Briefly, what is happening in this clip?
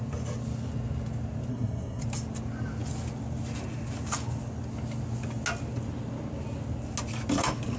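Scattered clicks and knocks of a pole and hands working among wooden attic rafters, over a steady low hum.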